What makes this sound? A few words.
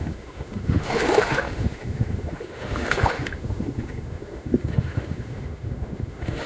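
sea waves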